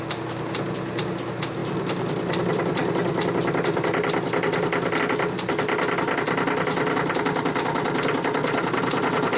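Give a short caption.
Metal lathe taking a hand-fed interrupted cut on round bar stock: the machine's steady running hum under a rapid, even clatter as the cutting tool strikes the workpiece on every revolution.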